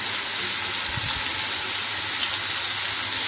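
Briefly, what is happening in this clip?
Chopped onions and tomatoes frying in oil in a non-stick pan: a steady sizzle with a few faint crackles.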